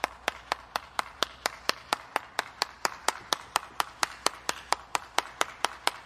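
One person clapping their hands steadily, about four claps a second.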